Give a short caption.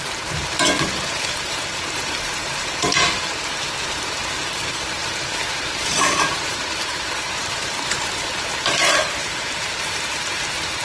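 Steak, bell peppers and onions sizzling faintly in a cast-iron skillet. Now and then metal tongs click and scrape against the pan, about a dozen short knocks in all.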